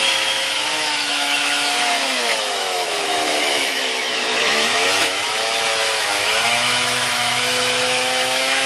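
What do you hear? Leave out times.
Carving chainsaw revving and cutting into wood.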